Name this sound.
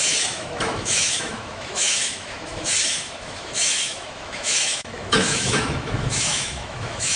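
machinery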